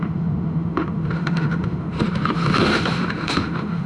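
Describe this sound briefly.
Chewing and crunching on Virginia peanuts.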